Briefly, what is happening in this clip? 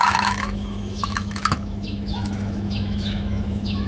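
Plastic candy wrappers crinkling and tearing as hands handle and open them, in short scattered crackles.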